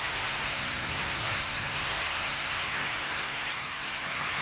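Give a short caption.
Heavy rain falling steadily in a storm, a dense even hiss, with low rumbles of thunder swelling and fading underneath.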